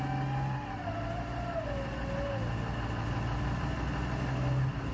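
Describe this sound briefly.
Large diesel engine of a mining haul truck running, its pitch stepping up and down as it revs and settles back toward idle.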